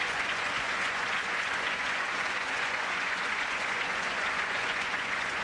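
Large stadium crowd applauding steadily, a dense even clatter of clapping.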